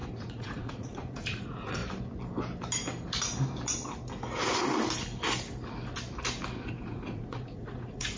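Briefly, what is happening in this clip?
Eating sounds of saucy fettuccine pasta: wet chewing with many small smacks and clicks, and noodles slurped from a bowl.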